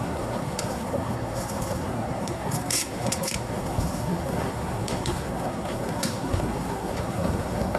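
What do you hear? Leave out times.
Chicken pieces simmering in their juices in a metal saucepan, a steady wet hiss, stirred with a wooden spatula.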